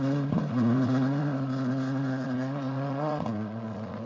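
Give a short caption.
Ford Fiesta rally car's engine running hard at high revs.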